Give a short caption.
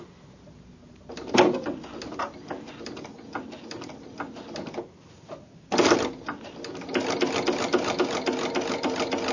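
Domestic sewing machine stitching straight quilting lines through fabric and batting, the needle ticking rapidly.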